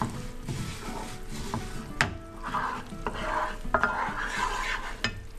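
Wooden spatula stirring and scraping sesame seeds through melted jaggery in a nonstick frying pan, with a light sizzle. The spatula knocks sharply against the pan a few times, loudest a little over one and a half seconds in.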